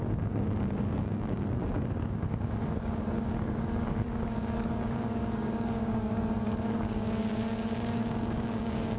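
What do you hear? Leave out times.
Quadcopter drone's motors and propellers buzzing steadily, recorded close up by the camera the drone carries.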